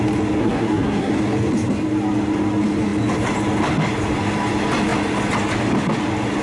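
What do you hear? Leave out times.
Passenger train running, heard through an open carriage window: a steady low hum over the rush of wheels on rail.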